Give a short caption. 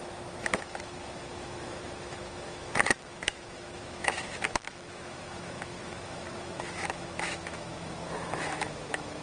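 Handling noise from a handheld phone camera: scattered clicks and taps over a faint steady hum.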